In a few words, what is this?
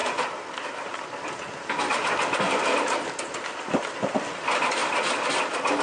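wood processing machine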